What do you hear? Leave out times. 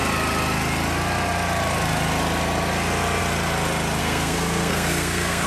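Dixie Chopper zero-turn mower engine running steadily, with a higher whine over it that wavers slightly in pitch. The blade belt is off, so the blades are not turning.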